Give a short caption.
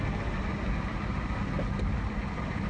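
Car engine and road noise heard from inside the cabin while driving, a low hum that shifts in pitch.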